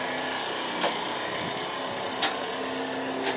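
Gator Power Gate's electric wheel-drive unit running steadily with a humming whine as it rolls a wooden swing gate closed, with three sharp clicks along the way, the loudest about halfway through.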